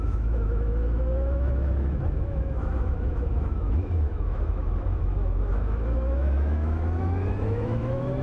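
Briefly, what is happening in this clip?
Kawasaki ZX12R's inline-four engine running as the bike rides off at low speed, the revs climbing and dropping several times.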